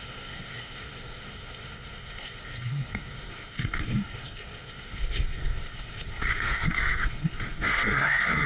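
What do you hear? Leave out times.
Underwater sound picked up by a Water Wolf UW1.0 fishing-line camera on the seabed: a faint steady hiss with a few scattered clicks and knocks.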